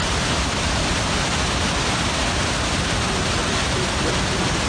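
Victoria Falls on the Zambezi River, water pouring over the gorge's edge: a steady rush of falling water.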